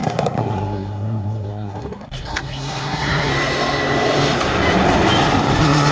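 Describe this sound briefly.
Rally cars driven flat out on a tarmac special stage, the engine note climbing and dropping again and again through gear changes and corners as each car approaches, passes and pulls away.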